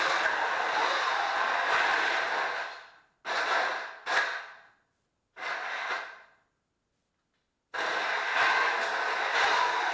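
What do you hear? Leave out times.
Electric drive motors and freshly rebuilt gearboxes of a small wheeled combat robot running as it drives across a concrete floor.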